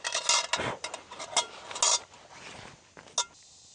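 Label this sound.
ferro rod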